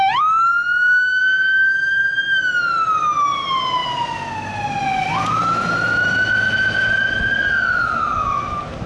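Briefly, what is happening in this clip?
Siren of a pickup-chassis brush fire engine wailing as it drives past on an emergency (code 3) response.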